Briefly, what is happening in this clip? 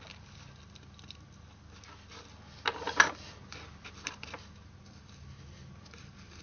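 Satin ribbon being handled and folded over a foam ball: faint rustling.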